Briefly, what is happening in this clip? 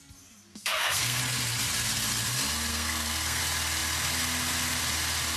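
Suzuki Katana GSX 1100's air-cooled inline-four engine firing up on its first start after a full rebuild.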